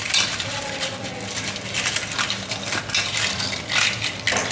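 Crisp fried rice-flour snack triangles clinking and rustling against a steel plate as they are tipped from a wire strainer and arranged by hand, in scattered light clicks.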